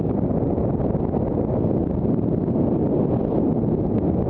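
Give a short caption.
Steady rush of wind buffeting an action camera's microphone during a fast downhill mountain-bike descent on a rocky dirt trail, a constant low rumble with no engine tone.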